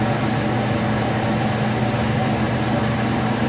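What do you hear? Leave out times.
Steady hum throughout.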